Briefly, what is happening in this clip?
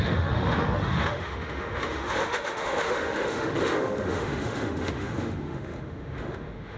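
Jet noise from an F-35A's single Pratt & Whitney F135 turbofan as the fighter passes low overhead.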